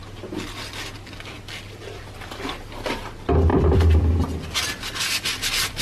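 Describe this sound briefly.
Quick, scratchy rubbing strokes of a paper towel wiping down small pressed-steel toy truck parts.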